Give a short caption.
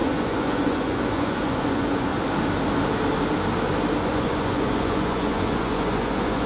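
Risense CF 350 rollover car wash running its cycle over a van: a steady, even machine whir with a low hum from its motors, brushes and blowers.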